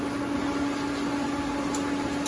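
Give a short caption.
Induction heater unit with water-cooled coil running with a steady electrical hum.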